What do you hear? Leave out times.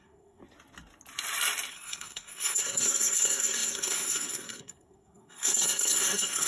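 Roasted chickpeas poured from an air fryer basket into glass bowls, rattling and clinking against the glass.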